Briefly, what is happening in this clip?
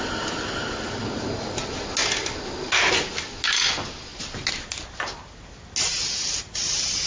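Aerosol spray can of finish being sprayed over wood in about six short, even bursts of hiss, putting on light coats.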